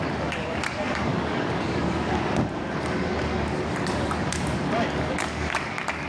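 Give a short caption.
Table tennis ball clicking sharply off bats and table in quick rallies, heard over a constant murmur of voices in a large hall.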